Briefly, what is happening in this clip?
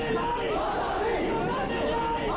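A crowd of men shouting slogans, many raised voices overlapping without a break.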